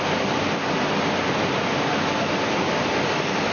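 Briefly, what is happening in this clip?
Steady, loud machinery noise on a factory floor, with a high hiss that swells and fades several times.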